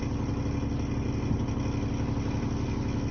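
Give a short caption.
Diesel bus engine heard from inside the passenger saloon, its pitch rising and falling a few times as the bus pulls along and eases off.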